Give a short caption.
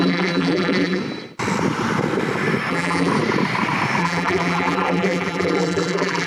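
Boeing 767-300 jet airliner running steadily on the apron: a continuous jet rush with a thin high whine.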